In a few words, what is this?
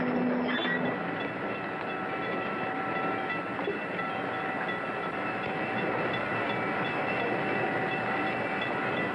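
train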